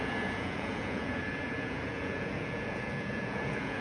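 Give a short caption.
Quantum X water-filtration upright vacuum cleaner switching on abruptly and running steadily with a constant high whine as it is pushed over carpet.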